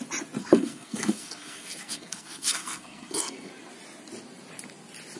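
A few scattered short knocks and scuffs, the loudest about half a second in.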